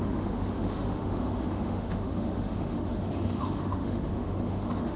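Handheld battery milk frother whisking a jar of water into a whirlpool: a steady low motor hum with the water churning.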